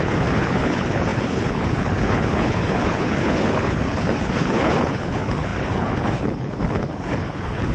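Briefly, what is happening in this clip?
Steady wind rushing and buffeting over the microphone of a camera on a moving snowmobile, mixed with the snowmobile running across the snow.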